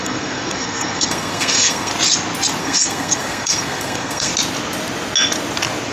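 Metal spoon scraping and clinking against a small bowl as tamarind chutney is scooped out and poured over chickpea chaat: a run of light clicks and scrapes, with one sharper clink about five seconds in.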